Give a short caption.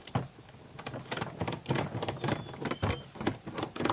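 Irregular knocks, clanks and thuds with some scraping as filled propane tanks are handled and set into place on the camper trailer's tongue.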